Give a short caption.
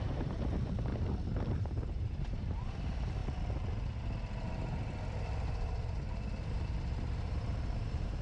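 Heavy wind rumble on a GoPro's microphone on a moving Harley-Davidson motorcycle, with the bike's V-twin engine running underneath.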